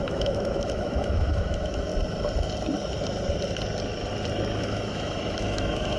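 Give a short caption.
Muffled underwater sound heard through a submerged camera.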